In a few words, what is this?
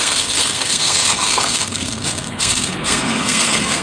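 rooster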